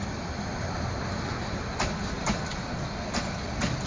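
Passenger train coaches rolling past close by: a steady low rumble of steel wheels on rail, with sharp clicks coming in pairs about half a second apart as each bogie's wheelsets cross a rail joint, twice in the second half.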